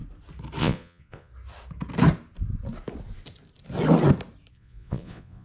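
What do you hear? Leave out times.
Packing tape on a cardboard box being slit with a knife and torn open, in about four short rasping rips.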